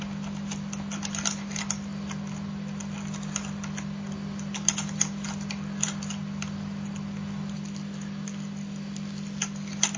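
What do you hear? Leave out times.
Scattered light clicks and taps of small metal parts being handled and fitted onto a bicycle hub motor's sprocket cassette and axle, over a steady low hum.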